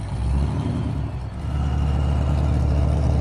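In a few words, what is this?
car engine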